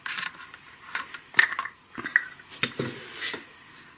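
Plastic waterproof camera case for a DJI Pocket 2 being handled: a last rasp of the screw-on lid's threads, then a few sharp plastic clicks and knocks as the lid comes off. The sound stops about three and a half seconds in.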